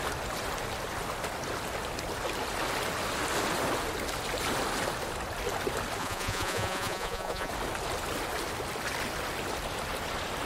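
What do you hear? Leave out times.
A steady rushing sound like flowing water, swelling slightly now and then, with no distinct strikes or tones.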